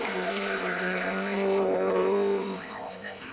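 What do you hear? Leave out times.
Peugeot 106 hillclimb car accelerating hard up the course. The engine note climbs in pitch and drops at each upshift, over several passes that swell and fade.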